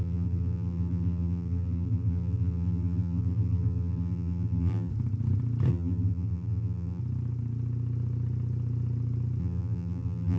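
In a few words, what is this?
motorcycle engine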